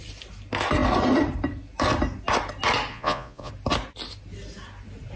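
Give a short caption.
Kitchen knife mincing garlic on a plastic cutting board: irregular taps in quick clusters, with a couple of longer scrapes.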